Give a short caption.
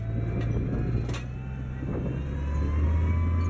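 Case IH 1056 XL tractor's six-cylinder diesel engine running steadily while it pulls a four-furrow plough.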